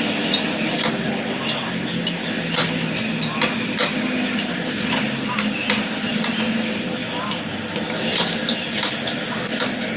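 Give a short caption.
Kitchen knife slicing bell peppers on a wooden cutting board: irregular sharp knocks of the blade striking the board, a few at a time with short gaps.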